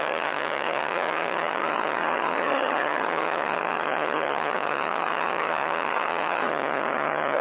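CB radio receiver on channel 28 hissing with static between skip transmissions, faint garbled voices of distant stations fading in and out under the noise. A low steady tone joins the static near the end.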